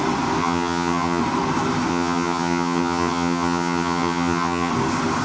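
Wood lathe running steadily with a constant motor hum while a spinning purpleheart grip is hand-sanded.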